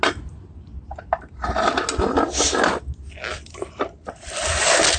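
Handling noise of engine parts and their packaging: a sharp knock just after the start, then rustling and crinkling of plastic wrap and a cardboard box, loudest near the end.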